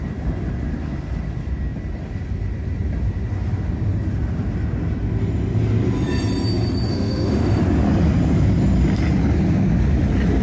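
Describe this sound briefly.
Train rolling past on the rails: a steady rumble of cars.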